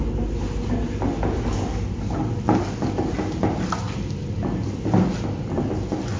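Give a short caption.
Gloved hands kneading seasoned minced meat in a bowl: soft, irregular squelches and knocks against the bowl.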